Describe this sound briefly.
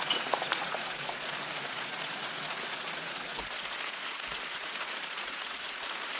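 Portable gas cartridge stove burning.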